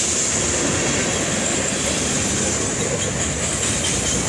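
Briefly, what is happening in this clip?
Freight train cars rolling past close by, their wheels clicking over the rail joints, with a high wheel squeal that swells and fades several times.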